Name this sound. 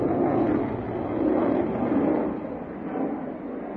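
jet engine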